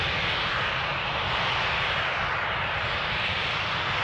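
Steam tank engine venting a jet of steam from low on its side in a loud, steady hiss that cuts off sharply near the end.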